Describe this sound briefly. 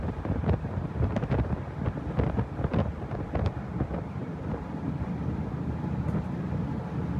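Wind buffeting the microphone on the deck of a moving ferry, over the steady low drone of the ferry's engines and its wash.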